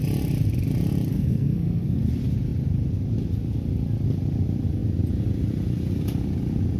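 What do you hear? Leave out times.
A steady low rumble with muffled talking over it and a few short clicks.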